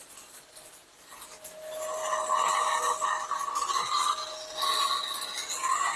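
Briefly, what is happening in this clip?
Stick (SMAW) welding arc crackling and hissing as a rod electrode burns along a steel pipe joint.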